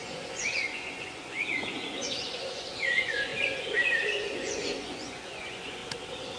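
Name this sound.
duck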